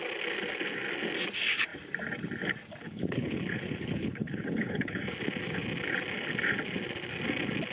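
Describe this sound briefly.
Water buffalo grazing close by: grass being torn and chewed in a dense, continuous crackling rustle.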